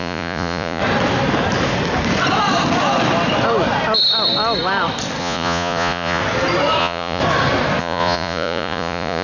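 Basketball game in a gym: the ball bouncing on the hardwood and sneakers squeaking, under the voices of players and spectators echoing in the hall. The sound drops out briefly about halfway through.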